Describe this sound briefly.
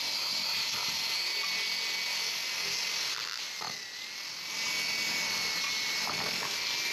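Electric drill spinning an abrasive flap wheel against the steel of an old adjustable wrench, sanding off rust.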